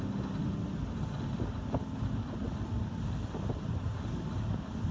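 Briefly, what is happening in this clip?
Steady low rumble of a ferry under way, with wind buffeting the microphone.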